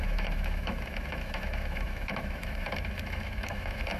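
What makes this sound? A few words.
diesel engine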